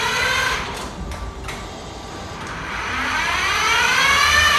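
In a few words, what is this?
stair climber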